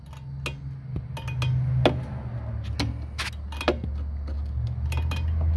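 Screwdriver prying and turning the star-wheel adjuster of a rear drum brake, giving irregular sharp metallic clicks and clinks, the loudest about one and a half seconds in. A steady low hum runs underneath.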